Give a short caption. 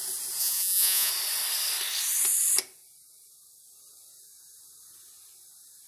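Steam hissing loudly from the open vent nozzle of a pressure cooker boiling on high flame.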